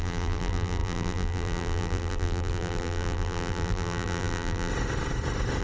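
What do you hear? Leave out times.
Royal Enfield 650's parallel-twin engine running steadily at cruising speed, mixed with heavy wind rush over the microphone.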